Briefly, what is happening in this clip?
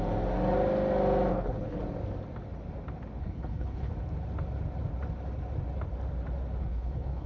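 Cammed V8 of a built C6 Corvette with headers and a full Corsa exhaust, heard from inside the cabin while driving.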